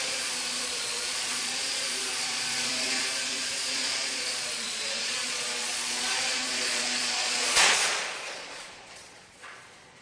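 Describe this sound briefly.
Micro shock-flyer's 9 g brushless outrunner motor (WOW 9g) spinning a 7x3.5 propeller, a steady buzzing whine whose pitch wavers with the throttle as the plane flies.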